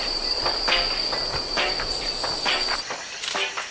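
Rainforest ambience: a steady high-pitched insect drone, with short calls repeating about once a second. The drone stops suddenly about three seconds in.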